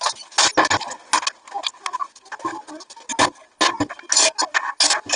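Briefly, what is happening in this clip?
Dishes, a glass and a plastic dish rack being handled and cleared from a stainless steel kitchen sink: irregular clinks, knocks and short scrapes.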